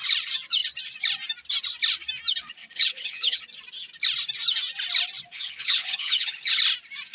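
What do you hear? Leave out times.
A flock of caged zebra finches calling all at once: a dense, continuous chatter of short, high calls overlapping from many birds.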